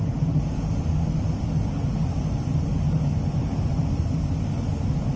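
Steady drone of a spray booth's air-handling fans, a constant low hum with an even rushing hiss over it and no change in level.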